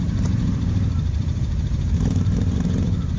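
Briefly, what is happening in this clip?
Quad (ATV) engines running, the nearest one idling steadily.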